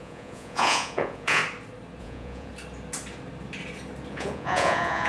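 A few sharp knocks and clatters of kitchenware at a mixing bowl, the loudest about one and a half seconds in, then a smaller one about three seconds in.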